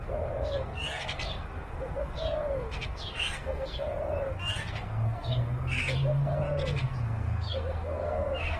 4 Ailsa st
8:00am, the soundscape in my backyard